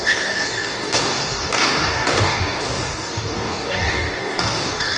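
Badminton rally: several sharp racket strikes on the shuttlecock, with two high, steady squeaks of court shoes on the floor, one just after the start and one about four seconds in.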